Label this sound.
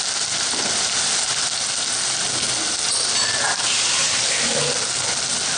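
frying food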